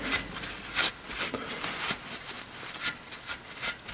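A series of short, irregular rubbing and scraping strokes as the minibike's engine case is cleaned up by hand.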